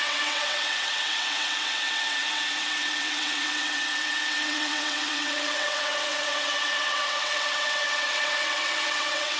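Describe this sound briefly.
CNC router's high-speed spindle running and cutting grooves into a wooden cabinet door panel: a steady high whine with several held tones over a rushing noise, some of the tones changing as the cutter moves along the cut.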